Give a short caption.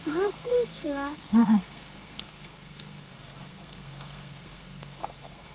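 Grasshoppers chirring.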